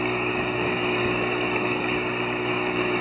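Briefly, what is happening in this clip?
Small boat's motor running at a steady pace, a constant hum.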